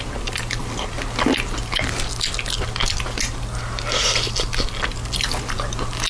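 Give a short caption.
Eating cooked crustaceans at close range: shells cracking and crunching as they are bitten and pulled apart by hand, with chewing in between, many short sharp cracks in quick succession.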